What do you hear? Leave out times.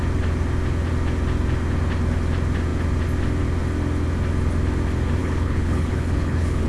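A steady low hum.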